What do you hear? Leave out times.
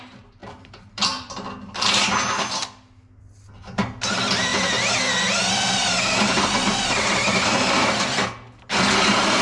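Handheld cordless drill with a step bit boring through the steel top edge of a tractor loader bucket, opening up a pilot hole. The drill runs in long stretches and stops several times.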